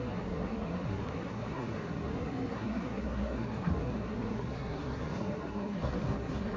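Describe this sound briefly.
Inside an R160A-2 New York subway car standing at a station with its doors open: a steady low rumble of the car and station.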